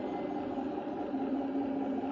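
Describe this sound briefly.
Small electric motor of a radio-controlled construction model whining steadily, its pitch wavering slightly.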